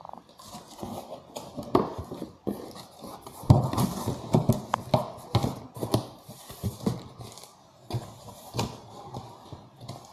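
Corrugated cardboard shipping box being opened by hand: flaps and cardboard packing inserts scraping, rustling and knocking in an irregular series.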